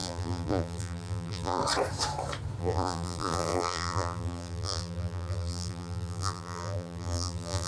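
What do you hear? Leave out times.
Newborn pitbull puppies nursing.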